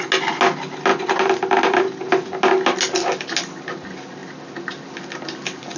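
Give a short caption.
Hands handling and twisting electrical wires and a power cable on a desk: soft rustling and scattered light clicks.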